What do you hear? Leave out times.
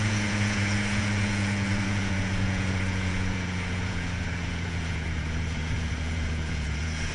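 Engine of the vehicle carrying the camera, pulling along a road with wind rushing past. Its revs sink slowly as it eases off.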